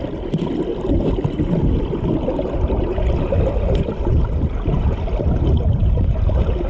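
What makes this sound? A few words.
underwater water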